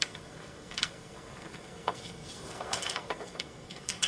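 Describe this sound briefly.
American Flyer No. 2 toy train transformer humming steadily just after being plugged in: it is live and powering up, a good sign. Scattered light clicks and taps sound over the hum.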